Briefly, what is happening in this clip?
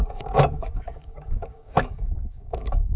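Handling noise of a rifle and its scope-mounted camera being moved and repositioned: a run of scrapes, knocks and clicks at irregular intervals over a low rumble.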